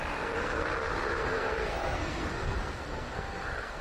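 South American sea lion colony calling: long, wavering calls over a steady rushing background.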